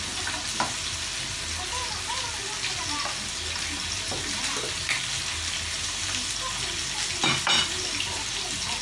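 Meat and vegetables sizzling steadily in a frying pan on a portable tabletop gas burner, with a few light utensil clicks and a sharp double knock about three-quarters of the way through.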